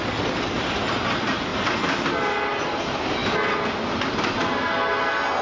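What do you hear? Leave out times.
Double-stack intermodal train rolling past close by: a steady rumble with wheels clattering over the rail joints.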